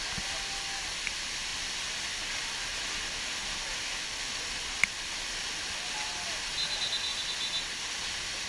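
Water from a river waterfall cascading over rock close by: a steady rush, with faint distant voices and a couple of sharp knocks.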